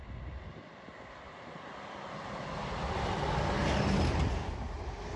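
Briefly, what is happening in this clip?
Class 50 diesel locomotive's English Electric 16-cylinder engine growing steadily louder as it approaches hauling a train of coaches.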